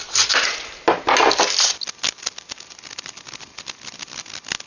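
Kitchen knife cutting an onion on a wooden chopping board: two longer slicing cuts through the onion, then, about two seconds in, a fast run of short knife taps on the board as it is diced finely.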